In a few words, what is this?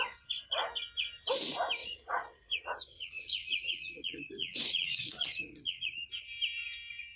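bird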